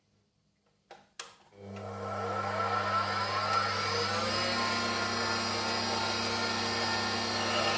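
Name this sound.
metal lathe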